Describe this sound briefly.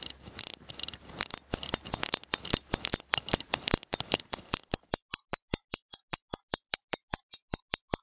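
Molnija 3602 pocket watch movement ticking, a fast, even run of sharp, bright ticks.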